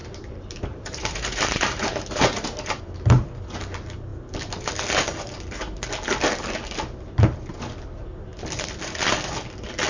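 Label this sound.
packaging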